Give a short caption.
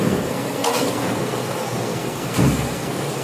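A large metal spoon scraping and knocking against a big pan as carrot halwa is stirred while it roasts in ghee, keeping it from sticking to the bottom. The knocks come irregularly.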